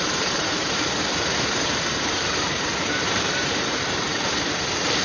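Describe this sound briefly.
Steady hiss and running noise of a compressed-air spray painting setup: gravity-feed spray gun on an air hose, with the compressor's motor running.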